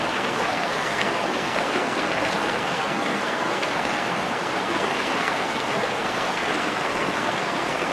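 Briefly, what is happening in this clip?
Clear, shallow stream flowing over stones below a small cascade: a steady, even rush of water.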